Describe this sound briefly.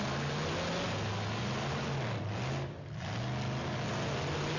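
Demolition derby pickup trucks' engines revving and running hard, their pitch rising and falling.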